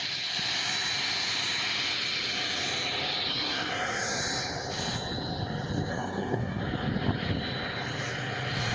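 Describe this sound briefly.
Piper single-engine piston propeller plane droning as it flies low past the microphone.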